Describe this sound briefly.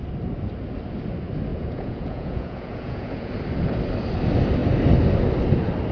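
Wind rushing over the microphone of a road bike descending at speed.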